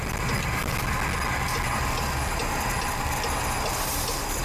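Cabin noise of a car driving along, recorded by its dashcam: a steady engine and road rumble with a regular light tick a little under twice a second, like the turn-signal relay.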